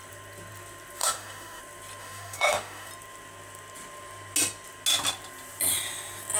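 Metal slotted skimmer clinking against a metal cooking pot as beef bones are fished out of boiling broth: five or six sharp knocks a second or so apart, the loudest near the middle, over a steady low hum.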